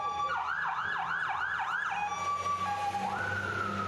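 Hook-and-ladder fire truck's siren passing close. Steady high tones give way to a fast yelp of about three sweeps a second, then a quick rise into a long, slowly falling wail, over the truck's engine rumble.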